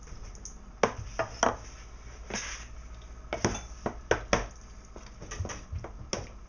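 Clinks and knocks of kitchenware as sugar is measured out with a measuring cup and spoon: about ten sharp clacks at uneven intervals, with a brief scrape among them.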